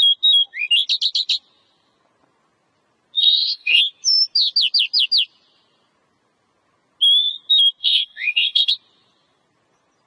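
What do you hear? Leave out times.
Female oriental magpie-robin calling.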